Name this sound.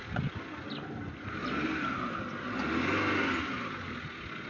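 van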